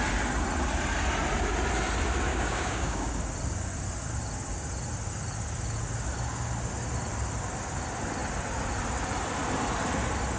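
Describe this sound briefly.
Crickets chirping steadily, with the rushing tyre noise of cars passing on a road.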